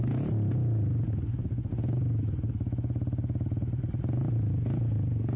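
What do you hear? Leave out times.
Yamaha Sniper 150 FI's single-cylinder four-stroke engine running through a customized Edzpower aftermarket exhaust, heard close at the muffler tip. It is revved up and down several times.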